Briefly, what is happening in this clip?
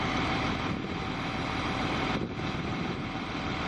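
Cummins 8.3 L six-cylinder diesel of a Kenworth T300 rollback running steadily with the PTO driving the Jerr Dan bed's hydraulics while the tilted bed is lowered level and drawn forward, with a steady whine over the engine.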